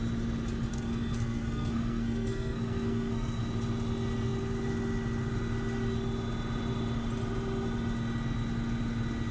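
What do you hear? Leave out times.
Combine harvester running while harvesting: a steady engine and machinery drone with a constant low hum.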